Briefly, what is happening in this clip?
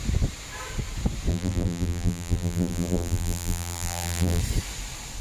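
A car driving: road and engine rumble heard from inside the moving car.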